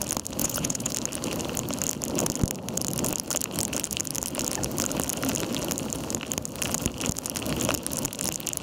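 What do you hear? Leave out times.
Torrential thunderstorm rain pelting the river surface and the kayak, a dense steady hiss packed with sharp drop hits.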